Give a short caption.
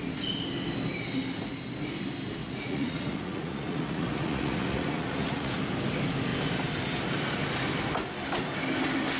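Freight train of flat wagons carrying armoured vehicles, hauled by a red ED76 electric locomotive, rolling past close by. Steel wheels squeal in high, wavering tones over a steady rumble, with clicks from the wheels crossing rail joints.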